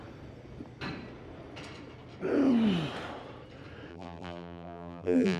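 Two short vocal sighs from a person, each sliding down in pitch, about two and four and a half seconds in, with a single sharp knock about half a second in.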